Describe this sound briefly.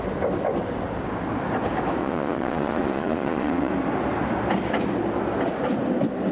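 RVR 6M2 tram running along street track and passing at close range.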